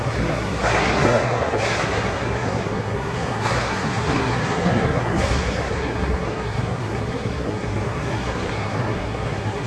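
Ice hockey game sound in a rink: a steady rumble with a few sharp clacks of sticks and puck.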